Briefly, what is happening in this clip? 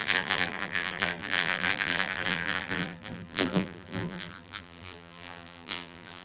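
Screwdriver turning out the metal mounting screws of a wall outlet: a dense run of small clicks and scraping as the screws turn, in two long stretches with a quieter pause between.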